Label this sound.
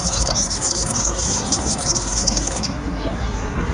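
songbird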